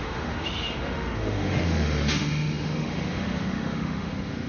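Steady road traffic noise, with a vehicle engine humming louder for a second or two about one and a half seconds in, and one sharp click near the middle.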